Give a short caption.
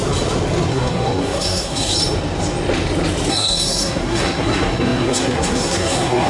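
Class 50 diesel-electric locomotive No. 50027, its English Electric 16-cylinder engine running, approaching and passing close by with its coaches, growing steadily louder.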